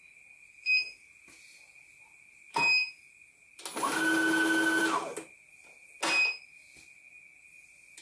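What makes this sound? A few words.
embroidery machine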